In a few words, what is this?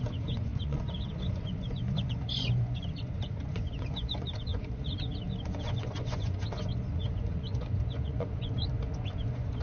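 chick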